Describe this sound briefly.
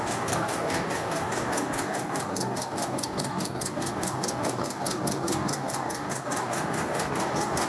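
Electric meatball (bakso) forming machine running steadily.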